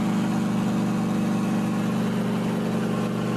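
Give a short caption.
Light helicopter's engine and rotors running in flight, heard from inside the cabin as a loud, steady drone.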